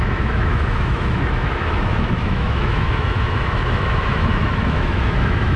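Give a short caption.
Steady rush of wind on a bicycle-mounted camera's microphone while cycling, with a Jazz electric multiple-unit train running on the track alongside.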